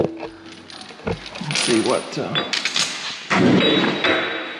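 Light metallic clinks and rattles of steel shims and bolts being handled and set on a ball-socket cap, with a few brief murmured voices.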